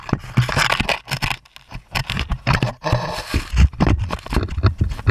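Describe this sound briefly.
Irregular scraping, rubbing and knocking of a camera being pushed through a hole in the floor and moved around the space beneath, with a few short pauses.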